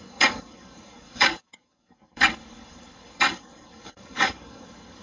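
Analogue clock ticking steadily, one sharp tick about every second.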